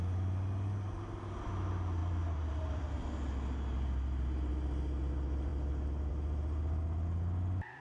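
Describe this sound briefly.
Audi Coupé engines revving hard as the cars are driven round a track, with tyres squealing.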